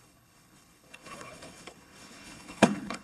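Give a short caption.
Hotel room door being unlocked and opened: a faint mechanical whir from the key-card lock.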